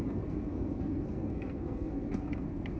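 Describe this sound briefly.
Steady low rumble inside the cabin of an Airbus A321 rolling on the ground after landing.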